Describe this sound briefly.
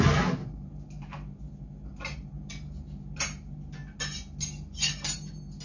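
Kitchen cleaning: scattered clicks and knocks.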